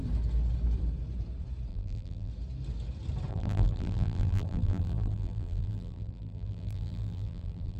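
Gondola cabin travelling along its cable, heard from inside: a steady low rumble with a few faint knocks about halfway through.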